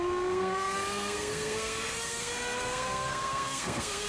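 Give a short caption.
A Ferrari 430 Scuderia's straight-piped 4.3-litre V8 is pulling hard.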